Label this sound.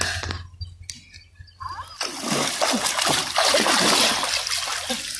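water splashing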